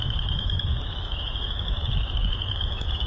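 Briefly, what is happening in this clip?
Frogs calling in a dense chorus of overlapping rising trills, repeated steadily.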